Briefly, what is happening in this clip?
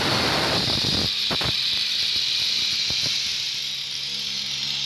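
Electric angle grinder running with a steady high whine, its green disc grinding a steel part.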